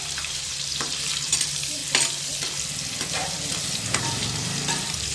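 Hot oil sizzling in a clay pot as halved green chillies fry, while a metal perforated ladle stirs them and clicks against the pot a few times, loudest about two seconds in.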